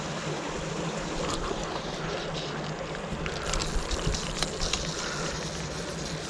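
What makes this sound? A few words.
ambience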